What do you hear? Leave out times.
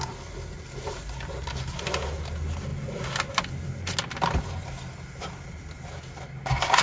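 Self-adhesive vinyl sheet being peeled from its backing paper and smoothed down onto a plastic sheet with a folded tissue to keep out air bubbles: irregular rustling, crinkling and rubbing.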